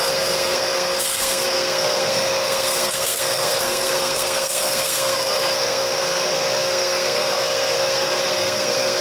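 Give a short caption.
A steady, mid-pitched electrical hum over a hiss.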